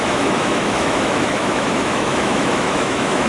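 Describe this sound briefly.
River water rushing through white-water rapids and breaking over boulders: a loud, steady rush with no let-up.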